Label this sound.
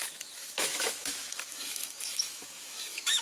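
machete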